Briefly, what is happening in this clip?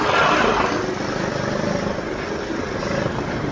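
Go-kart engine running steadily while the kart is driven.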